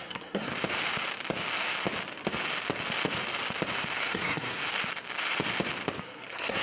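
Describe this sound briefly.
A 150-shot consumer firework cake with 0.8, 1 and 1.2 inch tubes firing in rapid succession.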